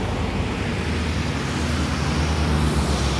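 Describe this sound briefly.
Road traffic going past close by.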